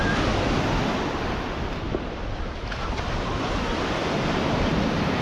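Baltic Sea surf washing steadily onto the beach, with wind rumbling on the microphone.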